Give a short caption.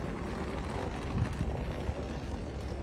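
Street traffic noise from cars idling and creeping in a jam, a steady low rumble with no single loud event.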